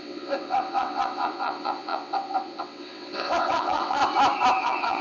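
A man laughing out loud in a rhythmic run of 'ha-ha-ha' bursts, which becomes much louder about three and a half seconds in.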